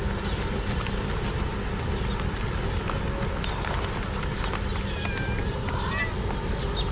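Steady low outdoor background rumble with a few scattered light clicks, and a brief run of high chirps a little past the middle.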